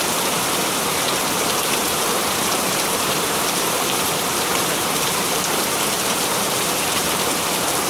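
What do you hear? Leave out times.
Steady rain falling: an even, unbroken hiss with faint scattered ticks of single drops.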